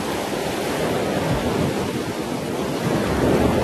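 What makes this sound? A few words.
wind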